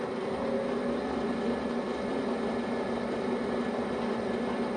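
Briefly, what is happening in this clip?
Turret milling machine running, its spindle turning a boring head through a bore in a steel part on the automatic quill feed: a steady motor and gear hum that grows slightly louder.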